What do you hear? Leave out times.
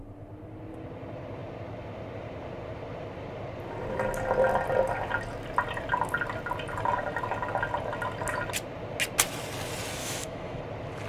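Stovetop kettle heating with a growing hiss.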